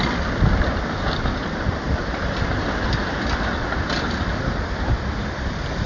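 Steady rushing noise of wind buffeting the microphone, mixed with the hum of city traffic.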